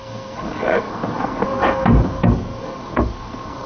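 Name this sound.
door panel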